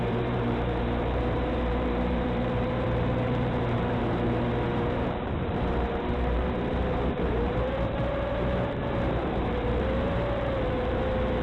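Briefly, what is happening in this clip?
Model aircraft's motor and propeller whining loudly, the pitch drifting up and down with the throttle, over a steady low hum, as picked up on board the aircraft.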